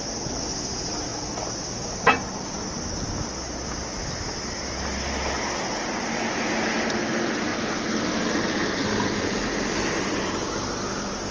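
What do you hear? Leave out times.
Roadside traffic noise: cars passing on a suburban road, over a steady high hiss.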